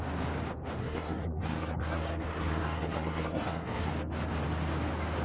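Steady rushing noise of wind on a camcorder's microphone, over a low steady hum, with a few brief dropouts in the upper sound.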